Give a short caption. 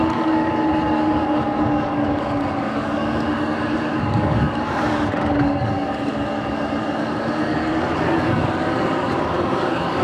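Sur-Ron Light Bee electric dirt bike's motor and drive whining, its pitch slowly rising and falling with speed, over the hiss of tyres on wet pavement and wind.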